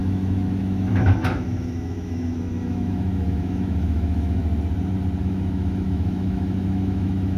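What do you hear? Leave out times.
Caterpillar hydraulic excavator's diesel engine running steadily as it digs soil and loads a dump truck, with several short sharp knocks and clanks from the working machine.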